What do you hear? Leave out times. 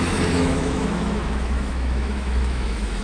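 A car passes along the wet street.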